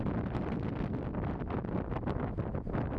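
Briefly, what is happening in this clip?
Strong wind blowing straight onto a phone's microphone: a steady, loud, low rumble that flutters constantly with the gusts.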